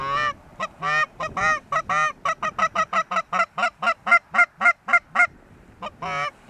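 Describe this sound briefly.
Canada goose honks and clucks. A few spaced honks open it.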